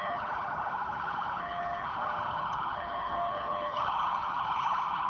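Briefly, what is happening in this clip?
Sirens of fire service emergency vehicles on an alarm run, several sirens overlapping.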